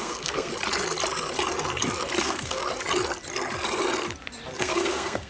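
Goat being milked by hand: streams of milk squirting into a plastic bucket that already holds milk, in a quick, steady rhythm.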